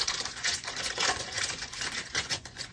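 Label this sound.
card pack wrapper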